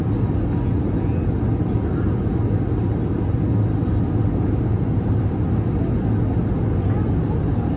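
Airbus A320neo cabin noise heard from a window seat over the wing: a steady low rumble of the turbofan engines and airflow during the climb after takeoff.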